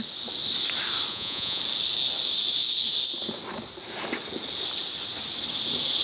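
Insect chorus, a high hissing buzz that swells, stops abruptly about three and a half seconds in, and builds again near the end.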